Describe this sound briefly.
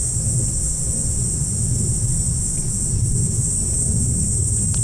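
Steady high-pitched insect chorus, crickets or similar.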